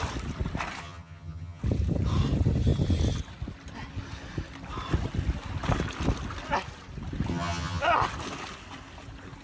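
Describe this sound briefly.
Wind buffeting the microphone on an open boat at sea, with water lapping at the hull. It comes in two strong gusts of rumble.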